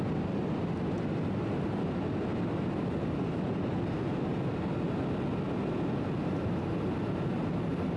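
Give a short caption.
Steady cabin noise of a Boeing 787 in flight: an even rush of air and engine noise, with a faint thin high tone held underneath.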